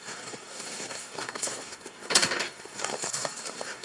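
Rustling and scuffing from a person moving about close by, with one louder rustle a little past halfway.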